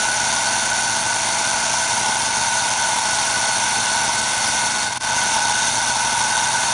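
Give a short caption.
Small electric motor running steadily with a high whine, winding up a string on a homemade contraption.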